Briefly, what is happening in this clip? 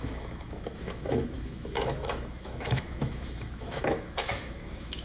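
Small plastic Lego pieces being handled and snapped together: irregular light clicks and taps.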